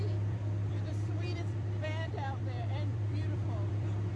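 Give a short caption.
Several people chatting close by over a loud, steady low hum.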